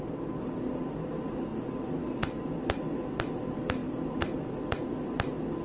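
Erbium-YAG laser handpiece firing pulses onto skin, a sharp snap twice a second starting about two seconds in, over a steady hum: each pulse ablates a thin layer of epidermis to peel away a pigment spot.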